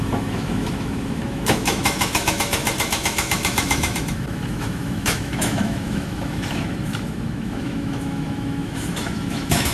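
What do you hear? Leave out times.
Mini excavator's diesel engine running steadily while working.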